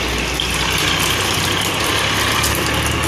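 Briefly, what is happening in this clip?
Kitchen tap running steadily into a stainless steel sink, the stream splashing over a small plastic dishwasher inlet filter held under it to rinse out dirt.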